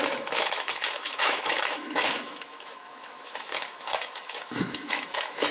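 Irregular light clicks and taps of small metal tools and lighter parts being handled on a workbench, with one louder tap about one and a half seconds in.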